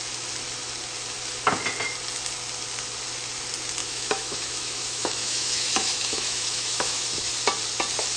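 Chopped yellow onion sizzling steadily in oil in a skillet over medium-high heat. A wooden spatula stirring it knocks against the pan several times, loudest about two seconds in.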